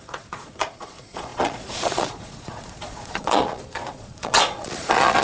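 Light clicks and scrapes of a nut driver working a screw out of a sheet-metal bracket on a dryer cabinet. Two sharper clacks come about a second apart, then a brief scraping rustle near the end.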